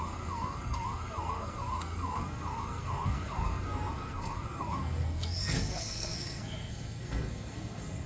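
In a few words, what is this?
siren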